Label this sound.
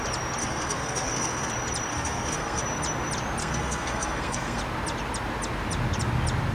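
birds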